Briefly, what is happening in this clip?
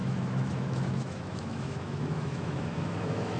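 Egg-and-cabbage omelets on a flat griddle tray, with a soft sizzle and a few faint crackles over a steady low mechanical hum.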